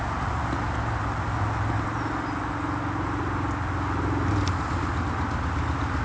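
Steady rush of busy motorway traffic, with a low engine drone underneath.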